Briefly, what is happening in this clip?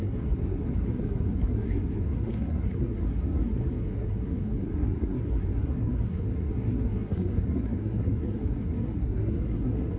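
Steady low rumble of jet engines and rushing air heard inside the cabin of a Boeing 737 descending on approach with its flaps extended, with a faint steady hum above it.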